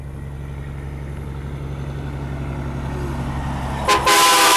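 Semi truck's train horn blasting once, short and loud enough to distort, about three and a half seconds in, sounded in answer to a boy's arm-pump request. Before it, the rumble of the approaching truck grows steadily louder.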